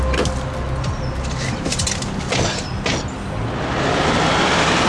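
Four sharp knocks over a low steady hum, then a rush of noise that swells toward the end.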